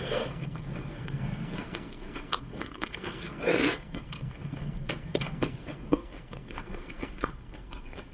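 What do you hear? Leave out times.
Biting and chewing corn on the cob coated in butter sauce, close to the microphone: irregular crunches and mouth sounds as kernels are bitten off the cob.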